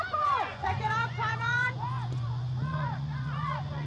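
Several voices shouting across a rugby pitch in overlapping, high-pitched calls, loudest in the first two seconds and again near the end. A steady low engine hum starts about a second in and runs underneath.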